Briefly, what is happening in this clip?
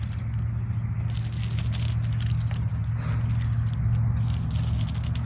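White domestic duck pecking and dabbling at a pile of dry corn kernels: quick crackly clicks and scrapes of its bill in irregular runs, over a steady low rumble.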